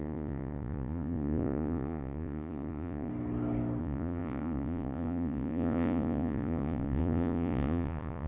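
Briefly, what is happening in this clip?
Cirrus SR22 single-engine propeller planes, with six-cylinder piston engines, flying low overhead: a steady propeller drone.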